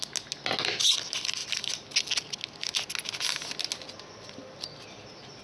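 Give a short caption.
Foil trading-card pack being crinkled and torn open, with cards handled and slid against each other.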